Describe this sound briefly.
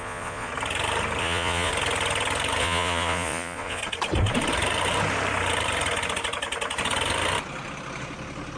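Truck engine sound running.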